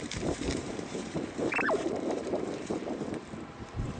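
A person chewing a crunchy sandwich cookie, heard as soft irregular crunches over outdoor background noise, with one short falling chirp about two seconds in.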